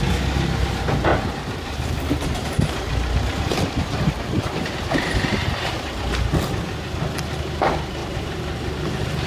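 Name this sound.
backhoe loader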